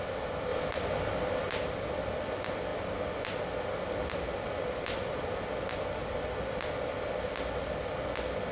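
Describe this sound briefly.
ANDELI TIG-250 series TIG welder in cold-welding (low-temperature) mode on 1 mm stainless steel.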